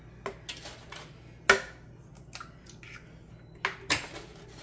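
Eggs being cracked open into a plastic blender jar: a few sharp taps of shell, the loudest about one and a half seconds in, and two close together near the end.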